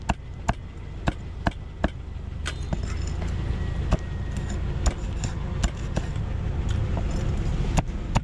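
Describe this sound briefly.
Cleaver chopping grilled pork.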